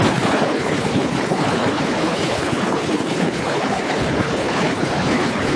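Steady roar of the Horseshoe Falls' water pouring down close by, mixed with wind buffeting the microphone.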